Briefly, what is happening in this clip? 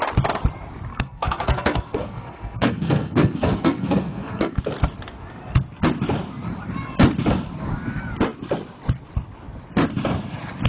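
Fireworks display: shells launching and bursting in a rapid, nearly continuous run of sharp bangs and crackling.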